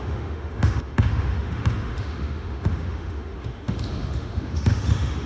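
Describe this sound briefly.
A basketball dribbled on a hardwood gym floor, with repeated bounces, and short high-pitched squeaks of sneakers on the hardwood as players cut and stop.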